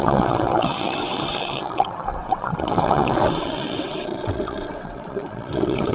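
Scuba diver's regulator breathing heard underwater: a hiss on each inhale, roughly every three seconds, with exhaled bubbles rumbling and gurgling in between.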